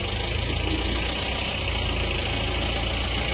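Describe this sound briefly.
An engine running steadily at idle, with a constant low hum.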